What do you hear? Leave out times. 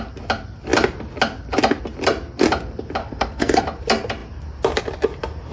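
Irregular clicks and taps of a 5/16 nut driver working screws loose from a generator's plastic air cleaner cover, with the tool knocking against the screw heads and housing.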